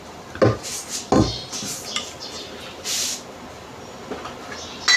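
Kitchenware knocking: two sharp knocks about a second in, a few small clicks and a short hiss, then a ringing clink of glass or metal near the end.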